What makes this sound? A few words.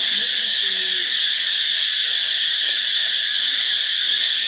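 insects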